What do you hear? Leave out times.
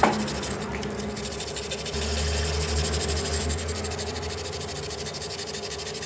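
Steady abrasive rubbing on walnut wood over a constant motor hum.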